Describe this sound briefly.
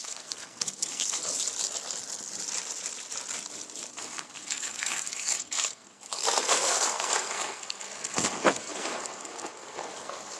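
Thin clear plastic sheet crinkling and rustling as it is pressed by hand into wet textured plaster on a wall and pulled away again. The crackle is continuous and uneven.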